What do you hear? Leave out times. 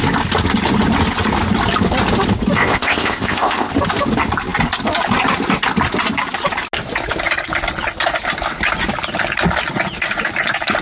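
Piglets slurping and chomping a liquid feed from a shared trough, a dense, irregular wet smacking.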